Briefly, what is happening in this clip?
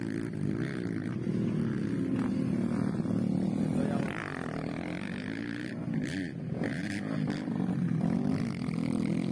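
Several dirt-track trail and motocross motorcycles running on a dirt circuit, their engines revving up and falling back over and over as they ride the track.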